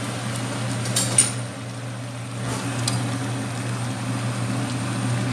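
Steady low mechanical hum of a running fan. A sharp click comes about one and a half seconds in and a fainter click about three seconds in.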